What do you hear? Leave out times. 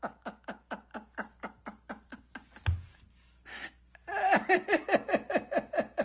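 A man laughing hard.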